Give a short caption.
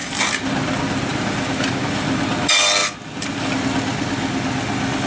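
Table saw running steadily with a low hum.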